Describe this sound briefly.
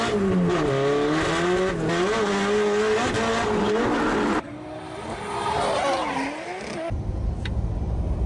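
A drift car's engine revving up and down hard, heard from inside the cabin, over tyre noise as it slides.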